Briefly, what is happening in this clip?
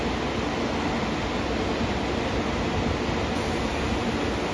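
Steady hum and hiss of a JR Kyushu 813 series electric train standing at the platform with its equipment running, in station noise.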